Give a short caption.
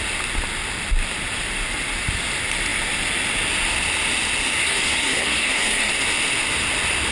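Sea surf washing over rocks, a steady rush of water that swells a little now and then.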